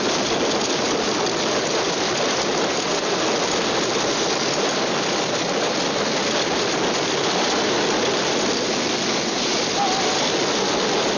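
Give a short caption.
Loud, steady rushing noise of a refrigerator being towed over the ground behind a car, with no break in it.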